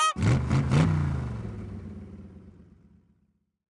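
A yellow rubber-duck squeeze horn honks briefly at the start. Then an engine revs up and down and fades away to silence over about three seconds.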